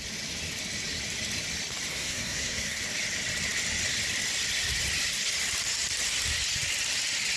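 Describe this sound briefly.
HO-scale model train running past on outdoor track: a steady hissing rattle of its wheels on the rails, growing louder as it comes closer. Dull thumps of wind hit the microphone.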